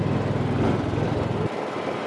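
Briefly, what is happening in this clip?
Small-engine vehicle driving across a grassy field track, its engine running steadily.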